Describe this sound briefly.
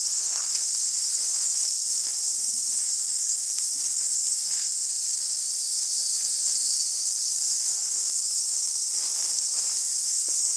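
A steady chorus of insects: an even, high-pitched buzz that stays at one level throughout, with faint scattered clicks and rustles beneath it.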